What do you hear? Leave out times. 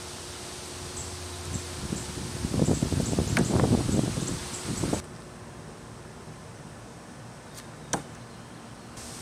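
Thrown double-bit axe striking a wooden log target.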